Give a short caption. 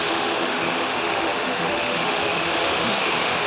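Twin turboprop engines and propellers of an ATR 72-600 airliner running at taxi power.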